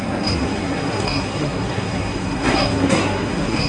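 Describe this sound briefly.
Injection moulding machine running with a steady hum, short beeps from its control-panel keypad as keys are pressed, and now and then a short knock or hiss from the machine.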